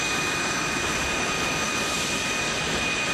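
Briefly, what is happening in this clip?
Aero L-39 Albatros jet trainers' turbofan engines running on the ground: a loud, steady rush with a high whine held at one pitch.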